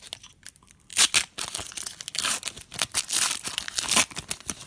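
A foil trading-card pack wrapper being torn open and crinkled by hand, in irregular crackling bursts that are loudest about a second in and again in the second half.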